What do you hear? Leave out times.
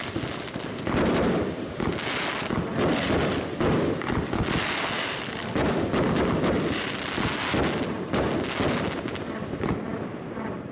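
Heron 456 Category II consumer firework cake batteries firing a continuous barrage of shots and aerial bursts.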